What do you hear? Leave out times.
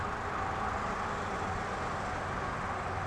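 Steady hum of nearby vehicle traffic.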